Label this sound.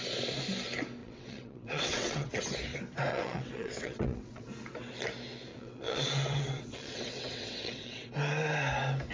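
breathing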